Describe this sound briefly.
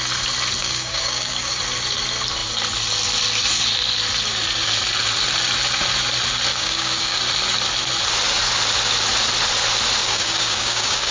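Slices of soy-marinated pork loin frying in oil in a non-stick frying pan over a low gas flame, sizzling steadily.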